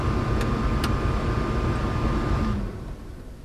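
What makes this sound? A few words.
truck engine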